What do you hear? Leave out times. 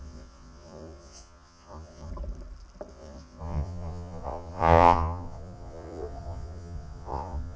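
Water sloshing around an underwater camera at the sea surface, with many irregular small clicks and knocks from the spearfishing gear.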